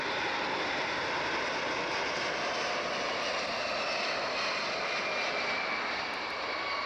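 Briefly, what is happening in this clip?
Boeing 747-400 freighter's four jet engines on final approach to landing.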